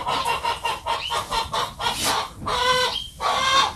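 Chickens clucking and calling repeatedly: a string of short clucks, then a couple of longer drawn-out calls near the end.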